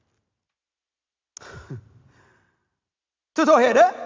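A man's sigh, a short breathy exhale with a falling voice, about one and a half seconds in, after a near-silent pause. Near the end his speech starts again, loud.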